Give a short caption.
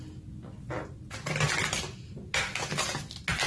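Wire whisk stirring and scraping through a thickening semolina-and-coconut batter in a mixing bowl, with clinks of glassware.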